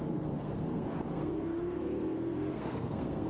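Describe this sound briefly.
Motorcycle engine running while riding, largely buried under loud wind buffeting on the mounted camera's microphone.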